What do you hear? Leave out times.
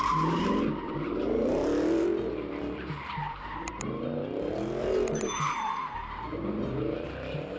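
Dodge Charger doing donuts.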